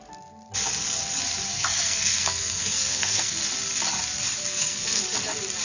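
Prawn and egg fried rice sizzling in a steel pan as a steel spoon stirs and scrapes through it, with frequent clicks of spoon on pan. The sizzle starts suddenly about half a second in.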